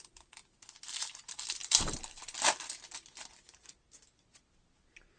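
Shiny foil wrapper of a 2023 Stadium Club baseball card pack being torn open and crinkled by hand, with two sharp rips about one and a half and two and a half seconds in, then fading to faint rustling.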